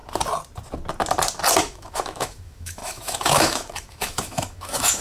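Cardboard shipping box being opened by hand: scissors put down, then the box's cardboard tab and flaps pulled open, a run of clicks and scuffs with two louder short rasps of cardboard about two seconds apart.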